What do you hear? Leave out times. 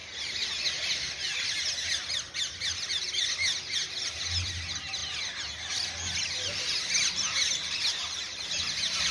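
Large flock of rose-ringed parakeets screeching in a dense, continuous chorus of overlapping shrill calls, broken by a few low thumps.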